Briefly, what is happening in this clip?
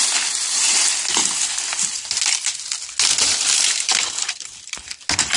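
Dry brushwood rustling, scraping and crackling as the branches are handled and dragged over dry leaves and stony ground, in uneven bursts with short pauses.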